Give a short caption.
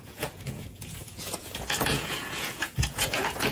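Rummaging through a zippered project bag: rustling and crinkling with scattered clicks and knocks.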